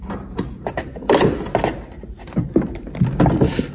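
Irregular metal clicks, knocks and scrapes of a spark plug wrench working the spark plug loose on a 50cc scooter engine, with a couple of sharper clanks about one and a half seconds in and near the end.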